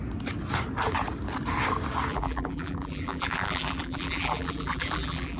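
Paper rustling and crinkling as a book page is handled and turned, with a few sharper crinkles about three and four and a half seconds in.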